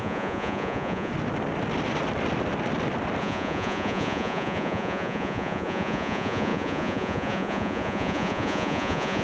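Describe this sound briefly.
Steady rush of wind over a roof-mounted camera's microphone as the vehicle drives, mixed with road and traffic noise.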